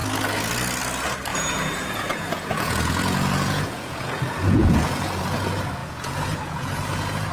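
Mahindra Arjun tractor's diesel engine running under load as it hauls a trolley full of soil. There is a brief, loud low surge about four and a half seconds in, and the engine sound eases off near the end.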